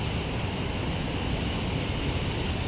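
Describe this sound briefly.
Ocean surf.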